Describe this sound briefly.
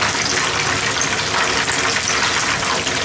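Battered shrimp tempura frying in hot oil in a small frying pan: a steady, dense sizzle full of fine crackles.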